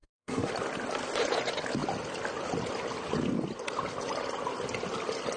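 A brief burst of TV-static hiss that cuts off suddenly, then steady splashing and trickling of swimming-pool water.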